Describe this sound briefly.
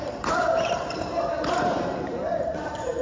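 Badminton rally: rackets striking a shuttlecock in irregular sharp clicks, with footfalls on the wooden court, echoing in a large indoor sports hall over players' voices.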